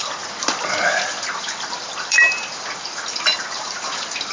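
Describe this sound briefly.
Light handling taps and clicks of a freshly cast aluminium part turned in gloved hands.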